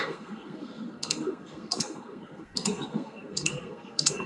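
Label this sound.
computer mouse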